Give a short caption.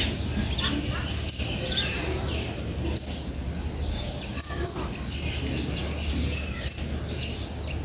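Outdoor insect and bird ambience.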